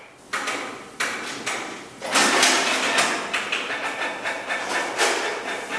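Inkjet printers working, their paper-feed and print-head mechanisms giving a run of clunks and knocks with mechanical rattling between, loudest about two and a half seconds in.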